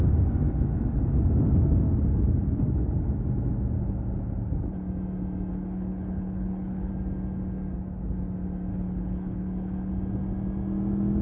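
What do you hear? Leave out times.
2020 Yamaha MT-10's crossplane inline-four on its stock exhaust running at motorway cruising speed, heard from the rider's seat under heavy wind rush.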